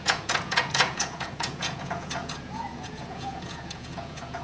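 Light metallic clicks and taps as a bolt is fitted through a steel push rod and the arm of a car power-window regulator. Quick ticks come close together for the first two seconds or so, then the sound thins out and grows fainter.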